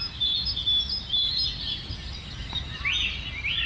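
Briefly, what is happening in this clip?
Small birds chirping and singing, many short high calls and trills overlapping, over a faint low rumble.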